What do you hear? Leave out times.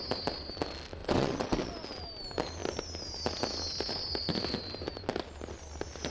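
Aerial fireworks going off in rapid succession, with dense bangs and crackling throughout.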